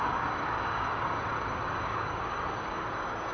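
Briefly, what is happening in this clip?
Jet airliner engines on landing approach.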